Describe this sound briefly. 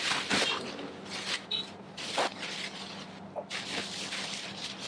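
Bubble wrap and plastic packing crinkling and rustling as items are pulled out of a cardboard box and unwrapped.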